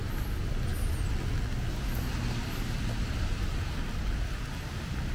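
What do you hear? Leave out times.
Steady low rumble of city traffic on wet streets, mixed with wind buffeting the microphone.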